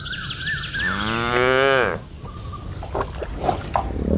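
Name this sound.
cow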